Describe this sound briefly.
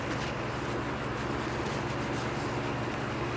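Paper towel wiping and rubbing over the metal casing of an industrial sewing machine.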